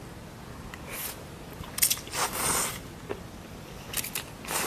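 A person slurping noodles off chopsticks in several short sucking bursts, the last and longest near the end, with a few short clicks in between.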